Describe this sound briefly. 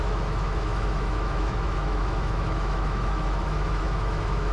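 Universal 650 (U650) tractor's four-cylinder diesel engine running loud and steady, pulling a three-furrow plough.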